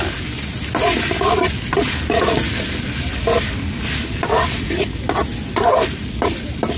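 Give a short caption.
A metal spoon stirring chicken livers and gizzards in chili paste in a two-handled metal wok, scraping and clinking against the pan at an uneven pace over a steady sizzle of frying.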